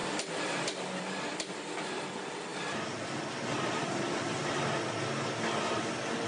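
Workshop metalworking machines, a shaping machine and lathe, running with a steady mechanical drone, with a few sharp metallic clicks in the first two seconds.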